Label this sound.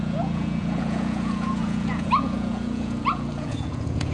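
dog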